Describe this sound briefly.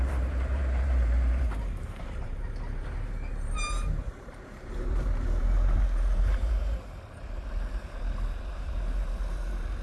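International S-series grain truck engine running as the truck drives across the yard and pulls up.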